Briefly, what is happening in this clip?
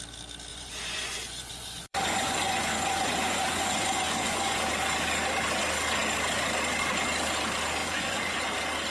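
Truck-mounted borewell drilling rig running steadily.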